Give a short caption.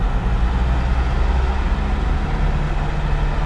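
Car towing a caravan, heard from inside the cab while driving through town: a steady engine drone under constant road and tyre noise.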